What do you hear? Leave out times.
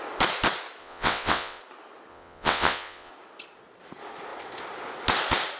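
Rapid pistol fire from a CZ 75 SP-01 Shadow.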